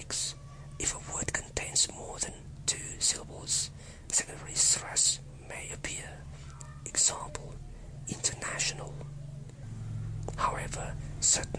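A person whispering in English, in short phrases with pauses, the s and t sounds coming through as sharp hisses. A faint low steady hum runs underneath.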